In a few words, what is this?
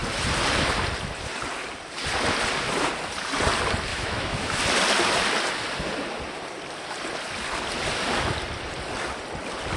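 waves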